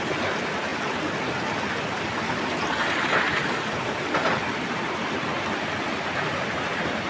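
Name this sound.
ambient noise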